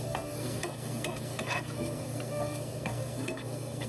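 Food frying in a pan on the stove: a steady sizzle with sharp pops and ticks scattered through it, over a low steady hum.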